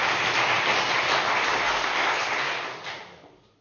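Audience applauding steadily in a hall, fading out near the end.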